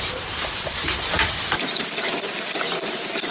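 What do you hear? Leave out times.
Steel wall-mount hose reel being cranked to wind a garden hose onto its drum: faint, irregular clicking.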